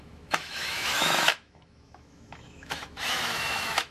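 Cordless drill-driver backing screws out of a plastic dirt-bike airbox cover, in two runs of about a second each.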